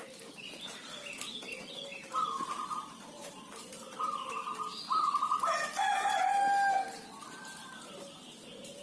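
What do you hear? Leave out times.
Zebra doves (perkutut) singing back and forth: repeated short trilled cooing phrases, with a row of softer low coos between.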